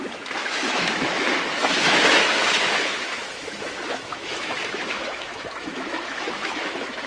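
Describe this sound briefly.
Bow wave of the three-masted schooner STS Malcolm Miller sailing in a light wind, heard from the lee quarter.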